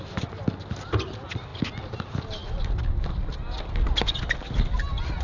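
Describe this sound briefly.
Pickup basketball on an outdoor court: a basketball bouncing off the court surface again and again, with players' shoes on the court and voices calling out through the play.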